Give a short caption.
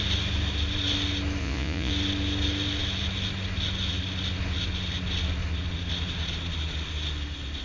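Suzuki Hayabusa inline-four with M4 aftermarket exhaust running at a steady cruise, heard through heavy wind rumble on the camera's built-in microphone.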